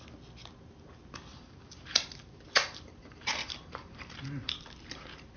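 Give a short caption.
Close-miked mouth sounds of a person eating a burger.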